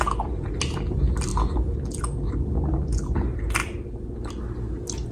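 A person chewing a mouthful of soft shell-pasta mac and cheese, with irregular wet mouth clicks and smacks.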